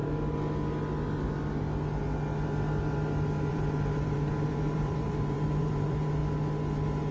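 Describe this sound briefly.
Suzuki outboard engine on a fast bass boat running at full throttle, a steady drone that holds one pitch, with rough wind noise on the microphone underneath.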